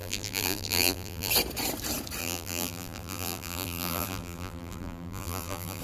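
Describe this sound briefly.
Redcat Volcano EPX RC monster truck driving over loose gravel.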